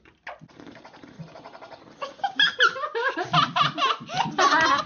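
Children laughing, faint at first and then loud, bubbly giggling from about two seconds in.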